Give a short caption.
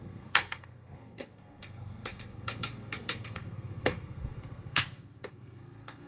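Xiangqi pieces clacking onto a wooden board and chess-clock buttons tapped in quick play: a run of sharp, irregular clicks and knocks over a low steady hum.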